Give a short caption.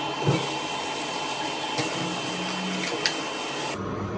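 A metal fork whisking eggs in a bowl, with light clicks against its side.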